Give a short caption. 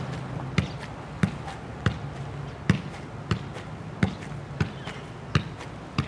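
Size-one soccer ball being juggled on the foot.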